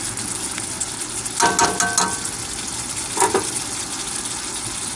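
Beef heart simmering in chili sauce in a pan with a faint steady sizzle. About one and a half seconds in, a metal spoon clinks against the pan several times in quick succession, ringing briefly, and once more softly a little later.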